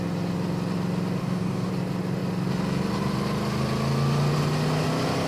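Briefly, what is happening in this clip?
Yamaha MT-10's crossplane inline-four with an Akrapovic exhaust, heard from the bike while riding: the engine note climbs as it accelerates, peaks, falls away as it slows.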